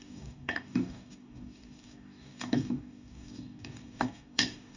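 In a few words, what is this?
potato masher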